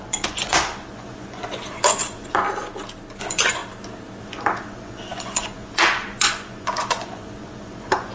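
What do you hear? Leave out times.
Small metal objects—brass wax-seal stamps with wooden handles and a copper wax-melting spoon—being picked up and set down on a table one after another: irregular clinks and taps, some sharper than others.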